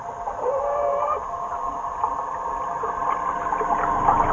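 Electric trolling motor heard underwater, giving a steady whine made of several constant tones. A short held higher tone starts about half a second in and lasts just under a second. Crackling water noise builds and grows louder near the end.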